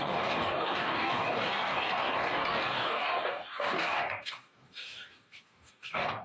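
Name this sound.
beep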